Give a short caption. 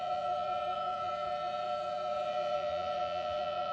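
Federal Signal Thunderbolt 1000T outdoor warning siren sounding a loud, steady tone at an even volume: its rotator is broken, so the horn stays fixed and does not sweep.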